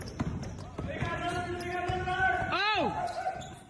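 A basketball being dribbled on an indoor gym court, with several sharp bounces in the first second and the sound echoing in the hall. Voices follow, and a short rising-and-falling squeal comes near the end.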